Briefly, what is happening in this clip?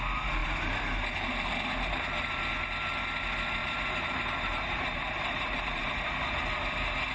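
Race car engine heard from inside the cockpit, running hard at racing speed, its note rising and falling over heavy wind and road noise.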